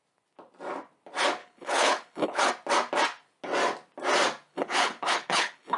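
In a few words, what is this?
canvas painting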